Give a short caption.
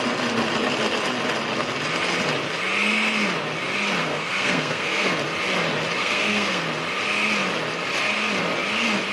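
Osterizer blender running, liquefying green apple pieces, aloe vera gel and water.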